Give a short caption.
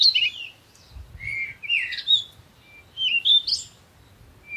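Songbirds singing.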